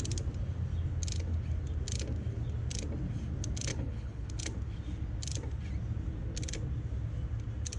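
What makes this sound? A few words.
ratchet tool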